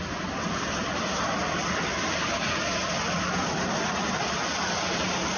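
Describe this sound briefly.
Steady roar of freeway traffic on wet pavement: tyre hiss and engine drone from passing vehicles, with a low hum underneath.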